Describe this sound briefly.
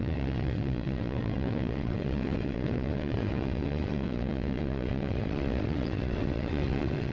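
Double-stack intermodal container well cars rolling past at a steady speed: a continuous low rumble of steel wheels on the rails that holds even throughout.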